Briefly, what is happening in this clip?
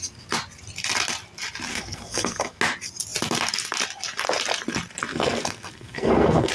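Hands squeezing and crumbling chunks of dry reformed (paste-formed) gym chalk: an irregular run of crunches and crackles.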